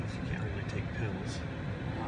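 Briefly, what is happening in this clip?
Steady low rumble of a car idling, heard from inside the cabin, with faint mumbled speech now and then.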